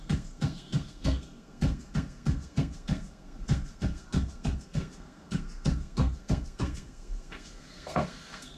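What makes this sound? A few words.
marker pen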